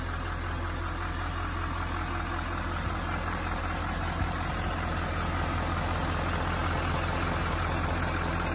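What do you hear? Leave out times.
Duramax 6.6-litre V8 turbo-diesel of a 2016 Chevy Silverado idling steadily, heard from the open engine bay, slowly growing louder.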